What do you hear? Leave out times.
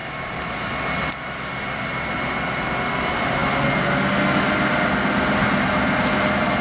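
Class 203 diesel locomotive running as it draws slowly past, its engine note sliding gradually in pitch.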